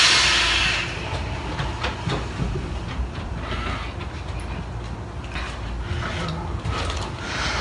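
A strong hissing breath, about a second long and fading, from a man vaping a large cloud; after it only a faint low background rumble.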